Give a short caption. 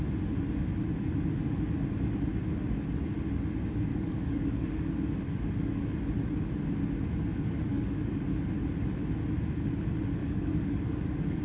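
Steady low rumble inside the cabin of a Boeing 777-300 taxiing, its Rolls-Royce Trent 800 engines at low taxi thrust.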